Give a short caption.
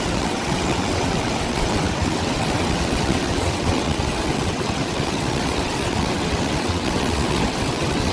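Steady rush of floodwater pouring through a hydropower dam's open spillway gates into the river below.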